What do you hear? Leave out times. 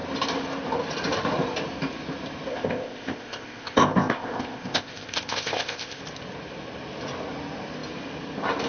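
Kobelco 220 hydraulic excavator's diesel engine running steadily while its bucket digs and scrapes through broken rock, with irregular clattering and cracking of stones knocking together, a few loud knocks standing out.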